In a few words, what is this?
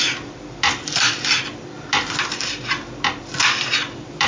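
kitchen utensils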